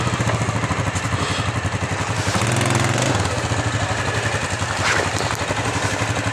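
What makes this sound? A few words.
ATV engine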